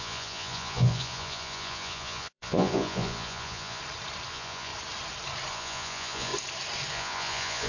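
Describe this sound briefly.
Chicken pieces sizzling in a wok as sweet soy sauce (kicap) cooks in with chillies and onion, a steady frying hiss.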